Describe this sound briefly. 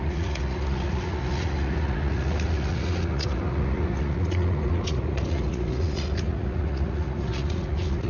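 A truck idling, heard from inside the cab: a steady low hum with a constant tone over it. Small clicks and taps are scattered through.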